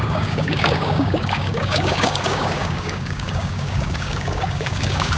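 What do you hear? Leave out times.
Small waves lapping against a rocky lakeshore over a steady low drone, with scattered small clicks and knocks from handling the fishing rod and a freshly landed fish.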